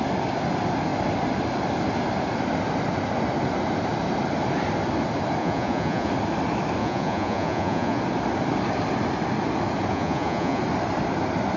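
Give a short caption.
Steady rush of river water pouring over a low rocky weir.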